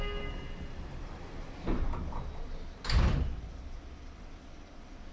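Sliding passenger doors of a Seibu 6000 series commuter train closing before departure: a knock with brief ringing tones at the start, then two heavy thuds about two and three seconds in as the doors shut.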